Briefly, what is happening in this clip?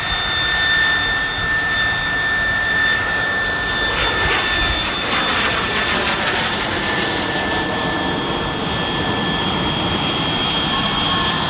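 Twin Rolls-Royce Derwent turbojets of a Gloster Meteor T.7 running at taxi power.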